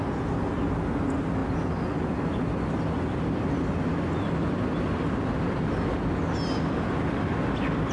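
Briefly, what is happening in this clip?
Small birds chirping, many short high calls scattered throughout, over a steady rumbling hiss.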